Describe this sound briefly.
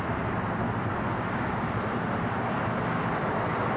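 Boeing 747 jet climbing away after takeoff.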